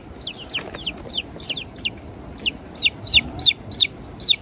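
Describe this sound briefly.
Chick peeping.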